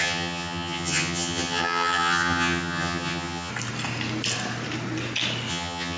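Someone eating close to the microphone: quiet chewing and wet mouth noises, with a few short sharp smacks or clicks scattered through.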